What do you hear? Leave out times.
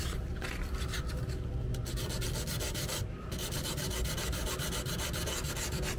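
P150 sandpaper rubbed back and forth over the scratched paint of a car bumper in quick, short strokes, with a few brief pauses, sanding the scratch smooth as the first step of a paint repair.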